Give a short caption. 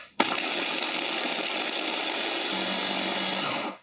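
Small electric food chopper grinding shelled pistachios: a couple of short pulses.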